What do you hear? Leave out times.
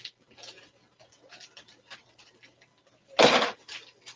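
Trading cards and pack wrappers being handled: scattered rustling and small clicks.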